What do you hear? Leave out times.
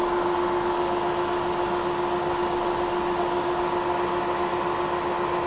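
Upright vacuum cleaner's motor running steadily with a constant hum at an unchanging pitch.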